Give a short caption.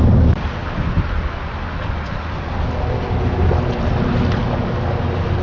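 Steady low hum of a motorboat engine running nearby, over a haze of wind and water noise on the microphone.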